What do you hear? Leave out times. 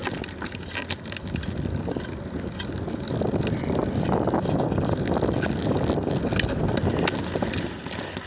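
Off-road bicycle riding a dirt track: wind buffeting the action camera's microphone over the rumble of the tyres, with frequent small clicks and rattles.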